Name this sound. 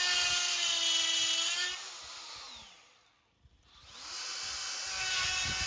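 die grinder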